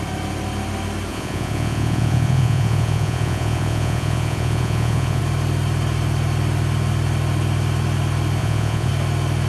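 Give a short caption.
Zanussi ZWF844B3PW washing machine on its short final spin.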